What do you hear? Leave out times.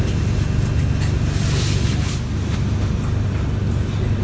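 Steady low rumble of a Siemens Nexas electric train on the move, heard from inside the carriage.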